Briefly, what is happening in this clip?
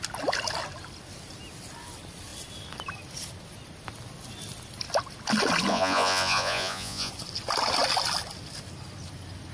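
A hooked fish splashing and sloshing at the water's surface in irregular bursts as it is played on a rod.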